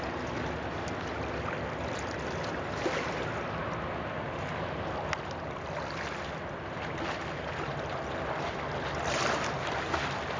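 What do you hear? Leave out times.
Rhine river water lapping and splashing over a steady rushing background.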